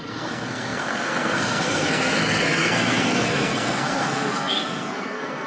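A motor vehicle driving past on the road, its engine and tyre noise swelling to a peak in the middle and fading away, with a brief high beep about four and a half seconds in.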